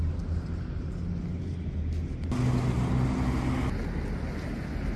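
Road traffic: a car engine's low rumble, then, after an abrupt change about two seconds in, broader street noise with a passing vehicle's engine hum.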